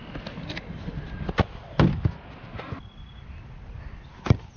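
A small ball kicked at a plastic hole-target board: a few sharp thuds of the kick and the ball striking, the loudest about two seconds in, and two more knocks near the end.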